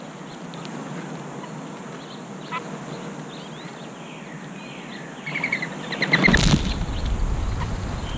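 Small birds chirping in short, high notes in the background, then a sudden loud rustle close to the microphone about two-thirds of the way in, as a mourning dove comes right up to the camera.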